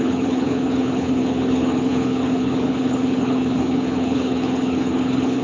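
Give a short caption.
Steady mechanical hum at a constant low pitch, unchanging throughout.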